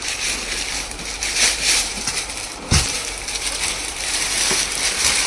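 Clear plastic packaging crinkling and fabric rustling as a ladies' suit is unwrapped and spread out by hand, with one dull thump about two and a half seconds in.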